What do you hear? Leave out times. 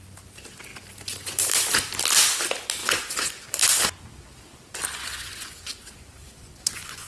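Glossy slime squeezed and stretched by hand.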